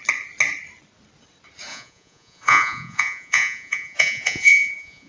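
Kitchen knife blade striking a ceramic plate while cutting through a pan-fried rice cake: sharp clicks with a short ring, three quick ones, a pause, then about six more, the last ringing out briefly.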